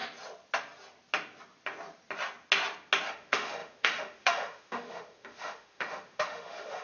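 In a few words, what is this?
wooden spoon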